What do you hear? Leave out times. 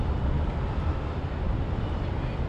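A Cigarette Racing boat's four 450-hp outboard engines rumble steadily at low cruising speed, mixed with wind noise on the microphone.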